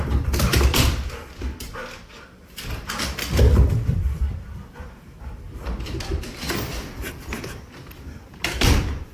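Dogs barking and whining, mixed with several heavy thumps; the loudest bursts come about three seconds in and again near the end.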